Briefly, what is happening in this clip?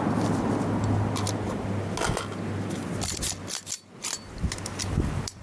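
Metallic clicks and clacks of an AR-pattern pistol being unloaded and cleared by hand.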